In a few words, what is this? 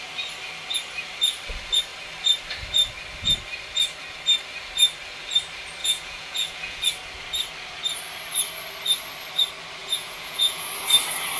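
coffee roaster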